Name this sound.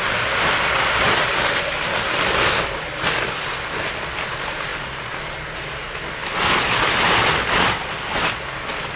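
plastic bag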